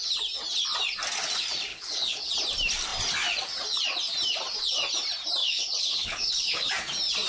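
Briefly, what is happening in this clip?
A flock of chicks peeping continuously in a dense chorus of short high-pitched chirps, with a hen clucking now and then.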